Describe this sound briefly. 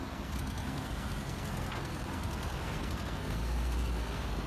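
Heavy diesel engines of an excavator and dump truck running steadily while the excavator loads soil into the truck bed. Several louder heavy rumbles come and go.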